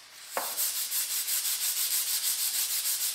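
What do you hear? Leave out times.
A round wooden dowel being hand-sanded with sandpaper gripped around it: rapid back-and-forth rubbing strokes along the rod.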